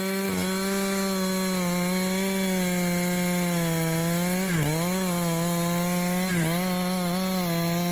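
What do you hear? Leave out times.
Husqvarna 365 two-stroke chainsaw cutting into a tree trunk.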